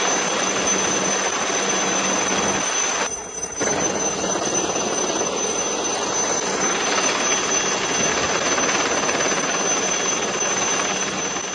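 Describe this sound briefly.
HAL Chetak helicopter in flight.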